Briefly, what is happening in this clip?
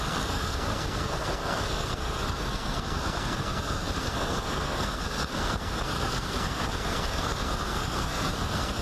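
Steady rush of wind on the microphone mixed with road and tyre noise from a vehicle moving at speed.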